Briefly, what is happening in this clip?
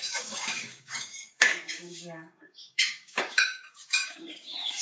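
Utensils scraping and clanking against a cooking pot as sugar is worked in to start a syrup, with a run of sharp knocks.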